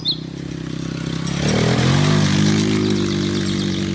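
Yamaha quad bike engine running at a low steady note, then revving up about one and a half seconds in and holding a higher, louder note as the quad drives off.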